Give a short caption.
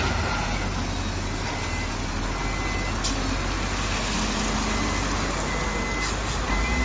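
Heavy diesel earthmoving machinery, a bulldozer and dump trucks, running under load with a deep engine rumble. A reversing alarm beeps steadily throughout, and there are occasional metallic clanks.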